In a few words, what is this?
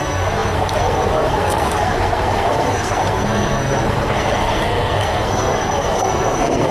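river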